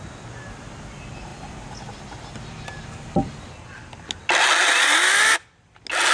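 NaTiddy mini battery-powered chainsaw triggered twice in the air, no wood, its chain freshly oiled: two short runs of about a second each, the motor and chain spinning up with a rising whine, then cutting off. A faint click or two comes just before the first run.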